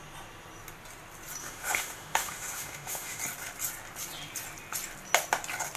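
Steel spoon stirring and scraping thick gram flour batter in a stainless steel bowl: irregular metal-on-metal scrapes and clinks with wet mixing sounds, and a couple of sharper knocks of the spoon against the bowl.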